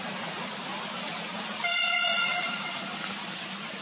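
A single vehicle horn honk about two seconds in: one steady, flat tone with many overtones, under a second long, fading out over a faint background hiss.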